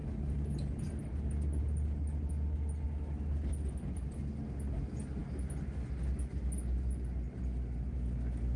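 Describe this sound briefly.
Car driving on a paved road, heard from inside the cabin: a steady low engine and road rumble.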